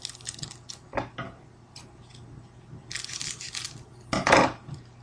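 A trading card pack wrapper being handled and torn open: scattered light clicks and rustles, a crinkling stretch about three seconds in, and a louder rip about four and a half seconds in.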